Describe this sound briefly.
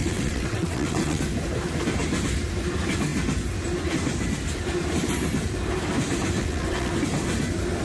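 Freight train rolling past, its car wheels clacking in a steady rhythm over the rail joints above a loud low running noise.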